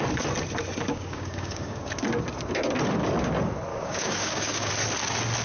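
Dry raked-up grass and thatch pouring out of a plastic bin into a paper yard-waste bag, with the stiff paper bag rustling and crinkling as it is handled.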